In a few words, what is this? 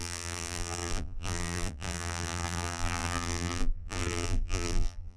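power tool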